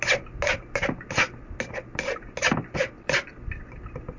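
Metal spoon scraping and pressing wet blended pineapple-peel pulp through a fine wire-mesh strainer, in quick strokes about three a second that ease off near the end.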